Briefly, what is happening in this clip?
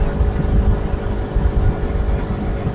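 Motorcycle engine running at a steady speed while riding.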